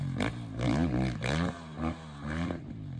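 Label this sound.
dirt bike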